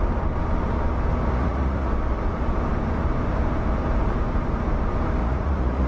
Sound effects > Objects / House appliances
Air Conditioner 01
I placed a Zoom H4N multitrack recorder on top of an air conditioner while in operation. The sounds captured in this recording are of when the AC unit is on, set to "Max".
air, compressor, machinery, moving, operating